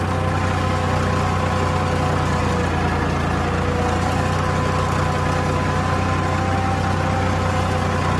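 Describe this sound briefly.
Farmtrac 60 Super Max tractor's diesel engine running steadily while working a laser land leveller, with a steady whine above the engine note that shifts slightly in pitch a couple of times.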